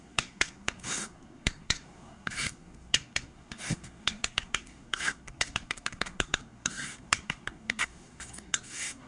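Two flat wooden craft sticks tapped and rubbed against each other close to the microphone. Sharp wooden clicks, some in quick runs, alternate with short scratchy scraping strokes about every one to two seconds.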